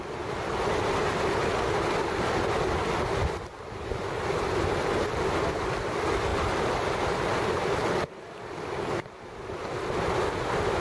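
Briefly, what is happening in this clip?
Steady rush of whitewater rapids, with wind buffeting the microphone.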